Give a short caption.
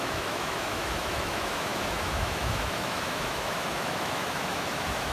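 Steady rush of a mountain river running white over rocks and rapids. A few brief low rumbles come through.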